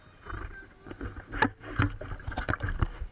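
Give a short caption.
Shallow seawater splashing and sloshing right at the microphone as the camera is moved through the water's surface.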